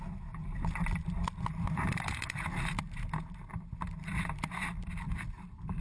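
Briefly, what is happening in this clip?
A sailing dinghy under way: wind rumbling on the microphone, with water rushing and slapping along the hull.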